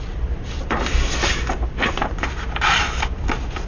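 A sheet of paper being folded and handled. There are soft rustles and crinkles in a few short spells, the clearest about a second in and again near three seconds.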